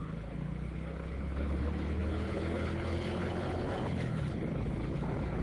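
Honda Biz scooter's single-cylinder four-stroke engine pulling under way. Its note rises and gets louder about one and a half seconds in, then holds steady.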